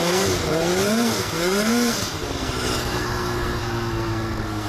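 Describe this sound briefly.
2004 Polaris RMK 800's two-stroke 800 engine revving up and down again and again as the throttle is worked.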